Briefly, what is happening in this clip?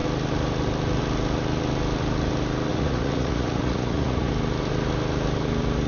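An engine running steadily, a constant hum that does not change speed.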